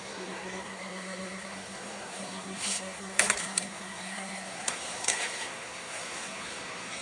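Construction-site ambience: a steady low machinery hum that weakens about five seconds in, with a few short sharp knocks, the loudest about three and a half seconds in.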